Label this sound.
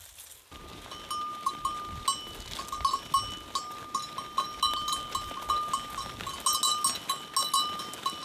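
sheep bells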